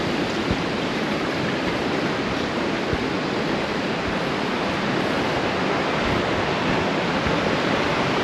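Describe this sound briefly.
Steady rush of flowing water from a forest stream and waterfall, an even hiss with no distinct events.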